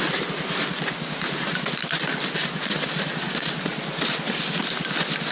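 Canada goose struggling while held up by the neck: its wings flap and its feathers rustle in scattered, irregular light taps and rustles.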